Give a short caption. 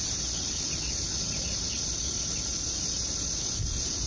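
Steady high-pitched insect chorus with scattered faint clicks.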